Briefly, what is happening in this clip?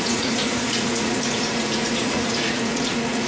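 Sausage patties and bacon sizzling on an electric griddle: a faint, steady hiss full of small crackles and pops, with a low steady hum underneath.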